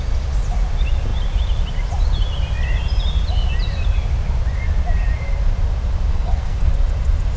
Berlin, Buch, Mittelbruch / Torfstich - wetland, nature reserve
16:00 Berlin, Buch, Mittelbruch / Torfstich 1